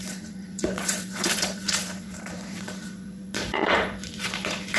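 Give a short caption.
Wooden rolling pin rolling pastry dough thin on a silicone baking mat: faint rustling and light knocks.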